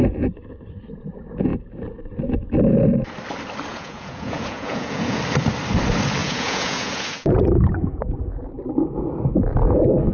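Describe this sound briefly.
Muffled underwater sloshing and gurgling as an elephant wades and swims in a pool, heard through a camera under the water, uneven with scattered knocks.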